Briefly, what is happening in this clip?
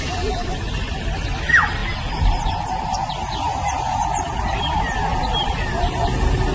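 Birds calling.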